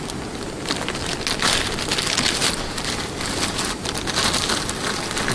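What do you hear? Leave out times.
Frying pan on a small camping gas stove crackling and sizzling as it cooks breakfast.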